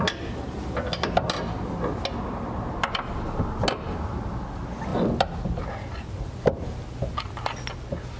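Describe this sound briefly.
Irregular metal clinks and knocks, steady all the way through, as a cradle bushing lockout ring is worked by hand up over a Mustang's rear subframe bushing. A steady low hum runs beneath.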